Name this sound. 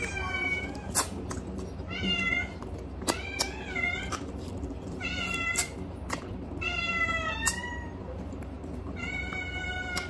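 cat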